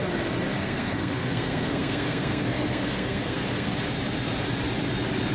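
Workshop machinery running: a steady, loud rushing hiss that does not change.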